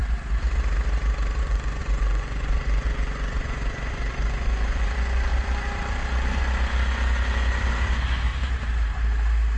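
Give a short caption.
Kart engine heard on board at racing speed.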